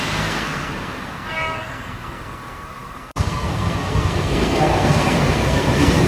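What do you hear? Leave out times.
Circumvesuviana commuter train pulling into the station.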